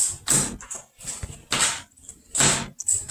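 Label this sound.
knife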